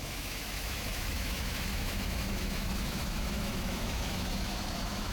Sound effects > Vehicles
A bus passing by in Tampere, Finland. Recorded with OnePlus Nord 4.